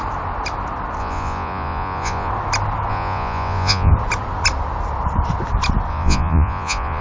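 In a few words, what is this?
woodpecker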